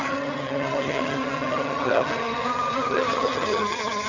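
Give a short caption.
Several radio-controlled racing boats' motors whining together at high pitch, each pitch rising and falling on its own.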